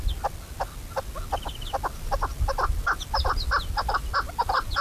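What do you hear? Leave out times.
Chukar partridge calling.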